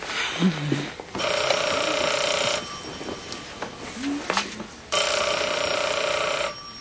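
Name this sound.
telephone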